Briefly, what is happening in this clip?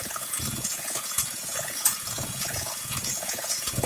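Electric hand mixer running, its beaters churning thick buttercream frosting in a bowl, with scattered sharp clicks as the beaters knock against the bowl.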